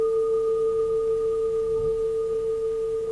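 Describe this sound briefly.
A single ringing tone dying away slowly, with a faint pulsing wobble in loudness.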